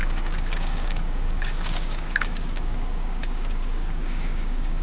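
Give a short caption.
A bite into a Doritos Locos Taco's hard Doritos-chip shell.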